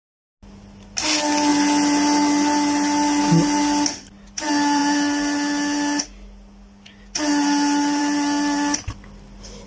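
Vacuum pump of an electric desoldering gun switched on three times, running with a steady hum and hiss for about three seconds, then about a second and a half, then nearly two seconds, each time cutting off sharply. It is sucking molten solder out of a USB charging port's through-hole mounting pins.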